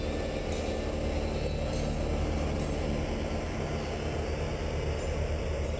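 5.7-litre Hemi V8 engine idling steadily, heard close up in the open engine bay of a Jeep.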